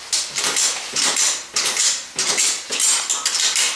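Mini trampoline with tapered steel springs creaking and jangling with each bounce as a person rebounds on it, a steady rhythm of about two bounces a second.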